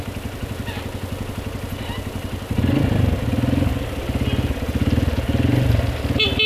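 Motorcycle engine ticking over at idle, then opened up about three seconds in as the bike pulls forward between stopped cars. Two short horn beeps near the end.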